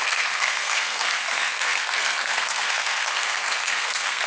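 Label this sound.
crowd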